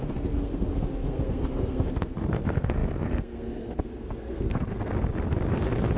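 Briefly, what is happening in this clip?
Wind buffeting the action camera's microphone on a moving Vespa LXV 150 3V scooter. Under it the scooter's single-cylinder engine runs, its pitch rising and falling with the throttle on the winding road.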